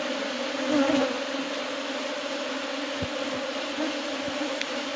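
A crowd of honeybees buzzing at the hive entrance: a steady low hum, swelling briefly about a second in.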